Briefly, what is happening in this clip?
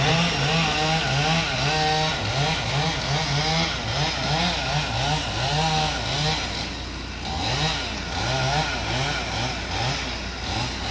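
An engine runs with a steady drone. After a short break, a Stihl chainsaw cuts into the base of a standing pine trunk.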